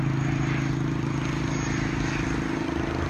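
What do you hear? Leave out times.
An airliner flying low on landing approach: its engines make a steady drone of low hum tones under a broad rushing noise.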